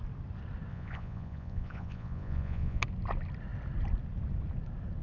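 Steady low wind rumble on the microphone, with a few sharp clicks, the clearest about two and a half seconds in.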